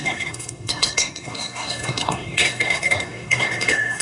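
Metal spoon scraping and clicking against the cups of a paniyaram pan as ghee is spread around them, in irregular taps and scrapes.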